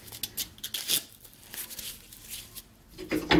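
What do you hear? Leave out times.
Rusty steel knife blade being sanded by hand.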